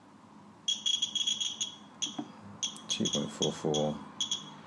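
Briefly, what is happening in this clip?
Radex Geiger counter clicking rapidly, each detected particle a short high beep, the counts coming in dense irregular runs from the radium-painted hands of an old watch at about 2.4 microsieverts per hour.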